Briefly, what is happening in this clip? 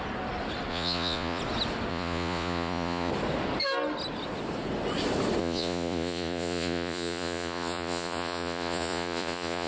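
Diesel-hauled grain train passing close by.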